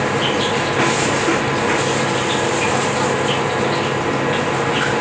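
Kitchen knife cutting on a plastic cutting board: light taps, with one sharper knock about one and a half seconds in, over a steady mechanical hum.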